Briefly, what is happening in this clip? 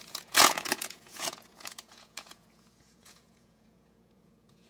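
Foil wrapper of a trading-card pack crinkling and tearing as the pack is opened and the cards are slid out.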